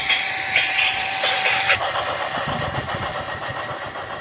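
Toy diesel locomotive running along plastic track, its small electric motor making a steady whirr.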